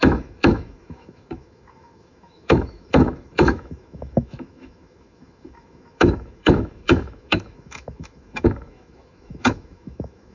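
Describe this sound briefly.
Hammer striking a chisel as it cuts into a wooden plank.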